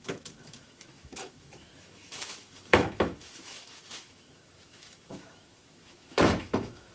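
Knocks and clatters of things being handled, with two louder thumps about two and a half and six seconds in.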